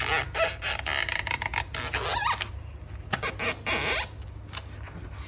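A child's hand rubbing hard over wet paint on a paper book page, smearing the colours together in two spells of rubbing: a longer one starting just in, then a shorter one about three seconds in.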